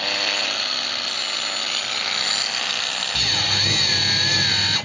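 PROCRAFT PW 1100 ES 125 mm angle grinder with a wire brush fitted, running at its lowest speed setting and pressed against the workbench under load. Its whine bends down as the load comes on about three seconds in. Near the end it cuts out abruptly as its overload protection shuts it off.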